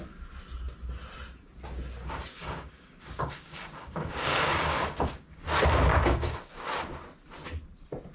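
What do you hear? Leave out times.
Handling noises from a person moving objects about: scattered knocks and rustles.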